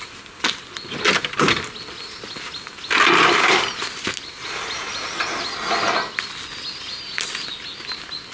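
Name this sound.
metal clunks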